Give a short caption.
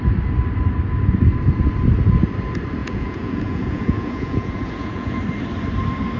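Boeing 777's General Electric GE90 turbofans at takeoff thrust.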